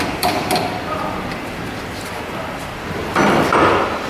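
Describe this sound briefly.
Clicks, scrapes and knocks of metal parts as a motorcycle wheel is fitted onto a wheel balancer's adapter shaft.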